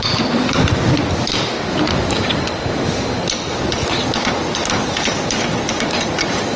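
Eight-inch Cushman four-jaw lathe chuck having a jaw screwed in with its chuck key: irregular light metallic clicks of steel on steel, one sharper click about halfway through.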